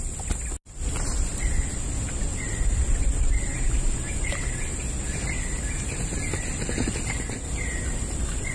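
Outdoor wildlife ambience: a steady high-pitched insect buzz, with a short chirp repeated about once a second. The sound drops out for an instant about a second in.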